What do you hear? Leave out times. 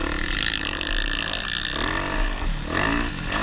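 Motocross bike engine revving up and down over and over as the rider accelerates and shifts along a dirt track, heard close up from onboard, with a few sharp knocks from the bike over bumps.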